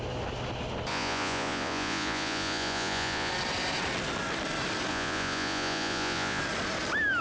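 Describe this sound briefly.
Honda CRF150L's single-cylinder four-stroke engine running on the road, with wind and road noise.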